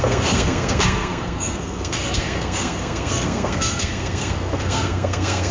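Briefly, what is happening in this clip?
Antique Deutz twin-cylinder slide-valve side-shaft engine running, with a steady low hum under an even, fast run of clicks.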